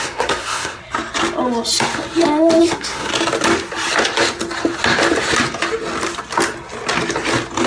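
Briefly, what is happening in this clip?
A Nerf Retaliator toy blaster's plastic parts and its cardboard packaging tray being handled and pulled apart, with scissors cutting at the cardboard: irregular rustling, plastic clicks and knocks throughout.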